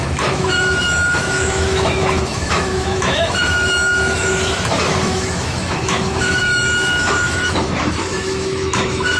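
Metal shaper running through its cutting strokes on a bar clamped in the vise, repeating about every three seconds. Each cycle brings a high ringing tone for about half a second and a sharp knock, over a steady machine hum.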